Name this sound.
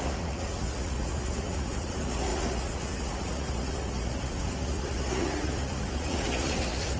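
car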